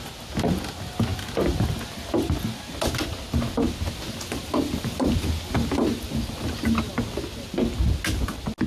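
Footsteps going down wooden deck stairs, a steady run of knocking steps, about one to two a second.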